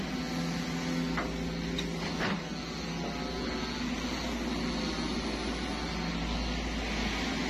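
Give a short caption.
Diesel engine of a Sumitomo SH210-5 hydraulic excavator running steadily at working revs as it digs.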